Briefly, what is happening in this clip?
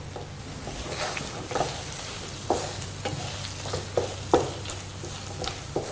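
A wooden spatula stirring a thick, mashed potato and ridge gourd curry in a nonstick pan. It makes faint, irregular scrapes and soft taps against the pan.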